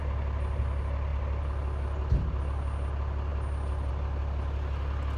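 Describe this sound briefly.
Truck engine idling with a steady low hum.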